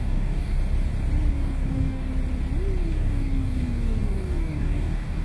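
A bus engine running with a steady low rumble. Its tone climbs briefly about three seconds in and then slides down and fades.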